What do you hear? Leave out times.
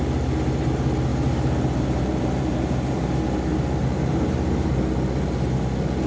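A 27 ft cabin cruiser's 50 HP diesel engine running in reverse, heard from inside the cabin as a steady low drone.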